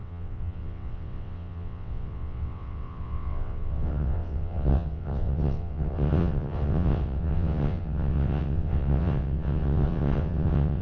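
JR Tokaido Line electric train running at speed, heard from inside the carriage: a steady low rumble with a faint steady whine. From about three and a half seconds in, the wheels clatter louder in a regular rhythm, about two beats a second.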